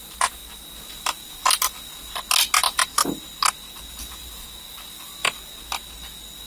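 Computer keyboard keys clicking as a word is typed: about fourteen quick, irregular keystrokes, most bunched in the middle, with a couple of spaced ones near the end.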